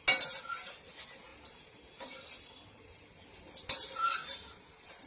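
A metal slotted spoon clinking and scraping against a steel kadhai as moong dal fritters are turned in hot oil, over a faint sizzle of frying. A few sharp clinks, the loudest about four seconds in.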